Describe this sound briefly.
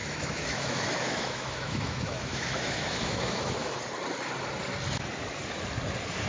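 Small lake waves washing onto a pebble beach, with wind buffeting the microphone.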